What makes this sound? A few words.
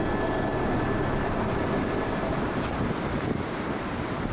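helicopter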